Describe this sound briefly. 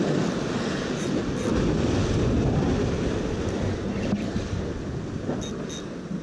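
Sea waves surging and washing against a concrete breakwater, mixed with wind on the microphone, rising and falling in swells. A few light clicks come through now and then.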